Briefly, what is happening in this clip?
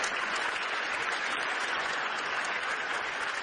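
Concert audience applauding after an orchestra piece.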